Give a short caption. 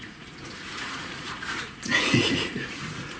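A cat licking mayonnaise off a saucer: a run of small wet licking and smacking clicks.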